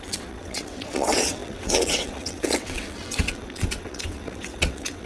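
Close-up mouth sounds of a man chewing and smacking a mouthful of rice with fried egg and soy sauce: a run of small wet clicks, with a few short scraping noises about a second and two seconds in.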